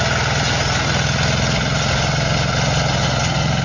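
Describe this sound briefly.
Engine of a self-propelled reaper binder running steadily under load as it cuts wheat.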